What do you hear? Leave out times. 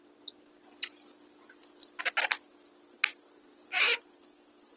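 Eating sounds from hand-eating a meal with raw vegetables: scattered short crisp clicks and crunches, about ten in all.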